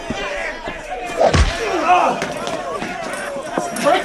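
Film fight soundtrack: voices yelling over a scuffle, with one heavy slam about one and a half seconds in and a few lighter knocks.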